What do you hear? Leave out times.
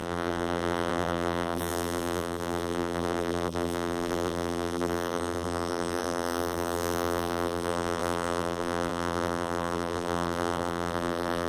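São Paulo Metro electric trains running through stations: a steady rumble of train noise.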